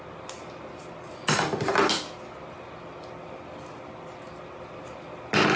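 Handling noises of a thin wooden stick being fitted into a wine cork: a few faint ticks, two short scraping rustles about a second in, and a sharper knock near the end.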